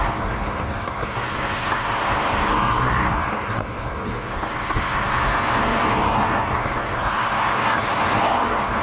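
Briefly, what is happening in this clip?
Road traffic passing: several vehicles swell up and fade away one after another.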